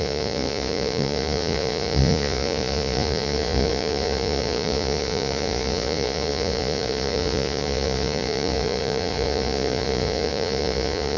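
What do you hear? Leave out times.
Steady hum and hiss of an M7 electric railcar's restroom, the car's ventilation and running noise, with one constant tone over a low rumble.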